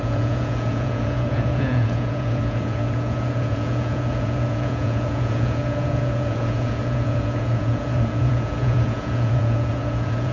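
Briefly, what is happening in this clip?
Pool pump running with a steady electric-motor hum while it draws air in through a leaking PVC fitting on its plumbing.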